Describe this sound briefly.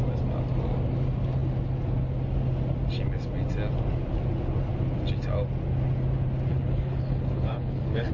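Steady drone of road and engine noise inside a moving car's cabin, a constant low hum with faint, indistinct voices of passengers underneath.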